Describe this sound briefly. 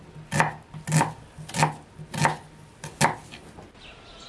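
Kitchen knife chopping an onion on a thick wooden log-slice cutting board.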